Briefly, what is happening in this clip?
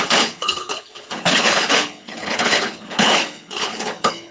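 Portable sheet-metal wood stove and its chimney pipe sections clanking and scraping as they are handled and fitted together, in an irregular run of knocks and rubbing noises with brief pauses.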